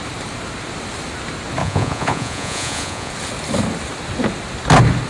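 Steady background rush with a few light knocks, then one loud thump about five seconds in.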